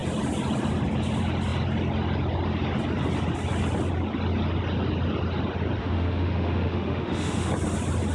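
Steady low motor hum over a dense rush of water and wind noise, with no break, and bursts of high hiss that come and go.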